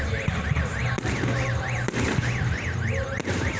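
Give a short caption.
Fireworks going off with scattered bangs and crackles.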